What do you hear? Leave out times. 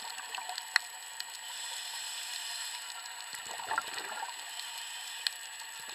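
Underwater sound through an action camera's housing just below the surface: a steady hiss with scattered sharp clicks and a few short bursts of bubbling.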